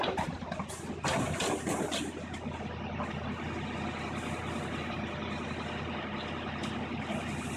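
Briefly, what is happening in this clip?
Diesel engine of a long-reach demolition excavator running steadily.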